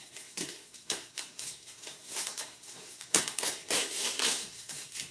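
Plastic packing wrap crinkling and rustling as hands dig into a cardboard box and pull wrapped parts out, in irregular crackles that are loudest about three seconds in.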